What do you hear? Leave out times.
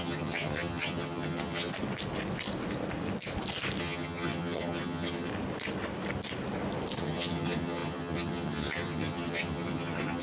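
A person chewing fried paneer samosa close to the microphone: wet mouth sounds broken by many irregular, sharp crunches of the crisp pastry.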